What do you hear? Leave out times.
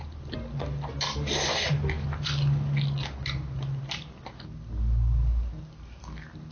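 Close-miked eating sounds.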